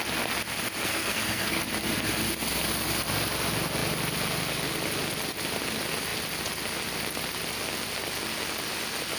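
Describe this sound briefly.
Steady heavy rain falling, mixed with muddy storm-water runoff rushing down an open earth channel.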